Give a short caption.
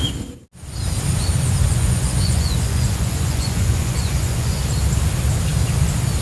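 Riverside ambience: a steady high-pitched drone of insects with scattered small bird chirps over a low rumble.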